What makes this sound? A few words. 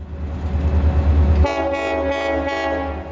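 train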